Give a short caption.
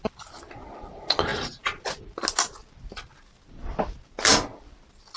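Sellotape being pulled and torn and pressed down over coins on a cardboard wing tip: a string of short rips and crackles.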